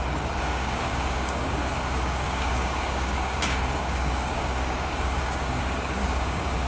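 Steady running noise from a catenary-wiring works train's engine, with a few faint clicks and one sharper click about three and a half seconds in.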